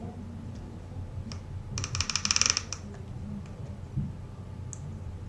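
Plastic adjustment buckle on a kids' swim mask's silicone strap clicking in a rapid run for about a second as the strap is pulled through it, with a few single small ticks before and after.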